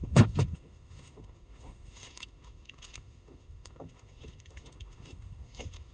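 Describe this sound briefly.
Hard thuds on the wooden deck planks of a small fishing boat as freshly caught fish are dropped in.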